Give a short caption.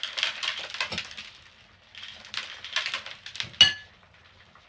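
Cola in a plastic bottle fizzing and crackling in four bursts as spoonfuls are tipped into its neck.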